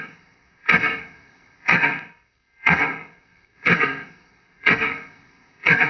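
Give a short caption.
Clock ticking steadily.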